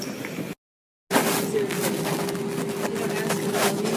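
Airport terminal hubbub that cuts off after under a second, then half a second of silence, then airliner cabin noise: a steady drone with one constant hum and scattered light clicks.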